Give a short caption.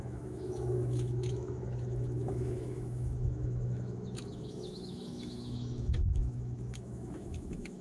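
Bow-mounted electric trolling motor running with a steady low hum, with occasional small clicks and knocks.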